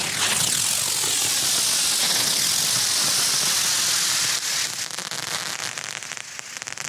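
Several Xplode Crackling Bird winged rising fireworks climbing with a loud, steady hiss of burning propellant. From about four and a half seconds in, the hiss gives way to a rapid crackle of many tiny pops: the crackling finale.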